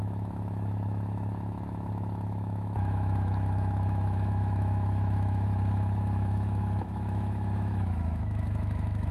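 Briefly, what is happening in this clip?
Kawasaki W800 Cafe's air-cooled parallel-twin engine running.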